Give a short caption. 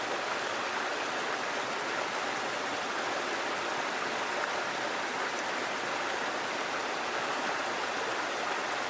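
Shallow rocky stream running and splashing over small cascades between boulders: a steady rush of water.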